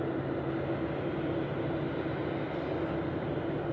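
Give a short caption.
Boeing 777's twin turbofan jet engines running at low taxi power: a steady rumble with a steady low hum, holding level throughout.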